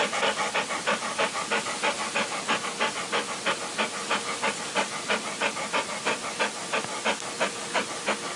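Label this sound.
dog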